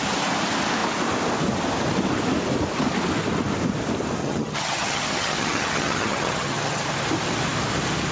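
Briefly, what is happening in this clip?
Floodwater surging and splashing around a 2014 Range Rover Sport as it wades through deep water, growing louder as the vehicle comes close.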